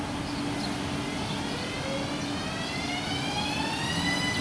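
ÖBB class 4744 Cityjet (Siemens Desiro ML) electric multiple unit pulling into the station, its traction converter giving an electric whine that rises in pitch over about two seconds and then holds steady, over a faint steady hum.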